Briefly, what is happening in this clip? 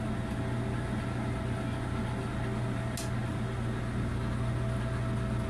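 Steady hum of a powered-on desktop power supply and motherboard, the supply's fan running; the board is now getting power.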